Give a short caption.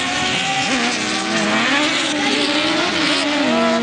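Several autocross buggy engines racing together on a dirt track, overlapping, their pitch climbing and dropping again and again as the drivers accelerate and lift off through the corners.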